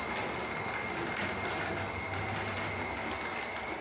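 Pepper humanoid robot's electric drive motors whining as it moves on its wheeled base. The whine holds one high pitch over a low hum and fades out at the end.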